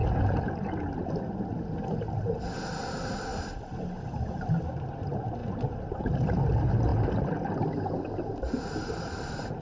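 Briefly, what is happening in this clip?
Scuba diver breathing through a regulator underwater.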